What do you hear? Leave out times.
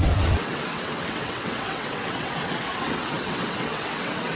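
Muddy floodwater rushing in a fast torrent.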